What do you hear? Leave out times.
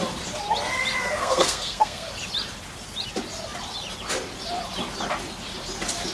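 A mother hen and her newly hatched chicks calling softly.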